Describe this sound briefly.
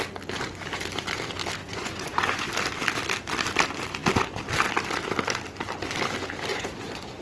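Shipping packaging being handled and unwrapped, crinkling and rustling in quick irregular bursts.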